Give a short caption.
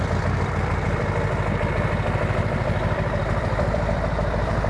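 Scania 460 V8 diesel truck engine idling steadily through a loud exhaust pipe, at an even, deep pitch with no revving.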